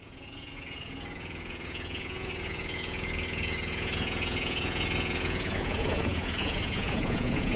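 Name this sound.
boat engine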